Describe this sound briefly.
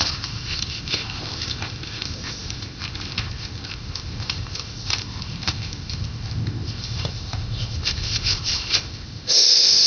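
A dog chewing and tearing at a plastic instant-noodle wrapper.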